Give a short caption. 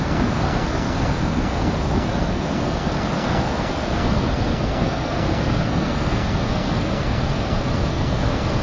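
Vernal Fall's water plunging onto the rocks below: a loud, steady, dense rush.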